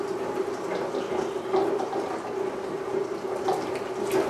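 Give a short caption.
Electric-motor, belt-driven #32 meat grinder running steadily with a constant hum while grinding cubed pork shoulder, with scattered light clicks.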